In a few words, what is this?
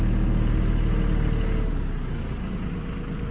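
engine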